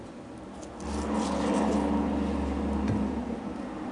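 Serrated knife cutting through a soft avocado, with a few faint clicks. A steady low hum starts about a second in and covers it.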